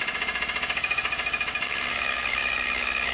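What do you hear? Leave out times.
Air-over-hydraulic pump of a Black Widow 20-ton shop press running on compressed air, fed through a pneumatic foot pedal valve, as the ram extends.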